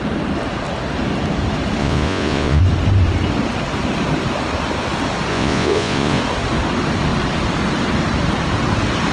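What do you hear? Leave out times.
Steady rushing noise of city street traffic on wet roads, mixed with wind on the phone's microphone as it is carried along.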